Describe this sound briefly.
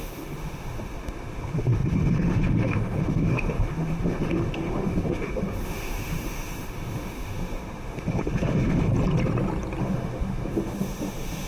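Scuba diver breathing through a regulator underwater.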